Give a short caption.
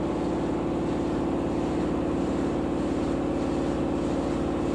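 LG AiDD Steam F4V910BTSE direct-drive washing machine in its final spin, the drum turning at a steady speed with an even motor hum of several tones.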